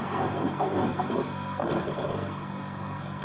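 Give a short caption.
Wooden spoon scraping and rubbing against the bottom and sides of a cooking pot as yogurt is stirred while it heats toward a boil.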